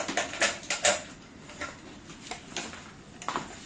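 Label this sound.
hair dryer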